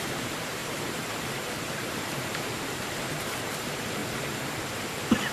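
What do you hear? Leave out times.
Steady, even hiss of water.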